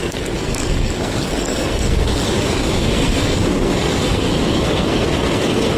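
Ocean surf breaking and washing up the beach, a steady rush, with wind rumbling on the microphone that swells about one and a half seconds in.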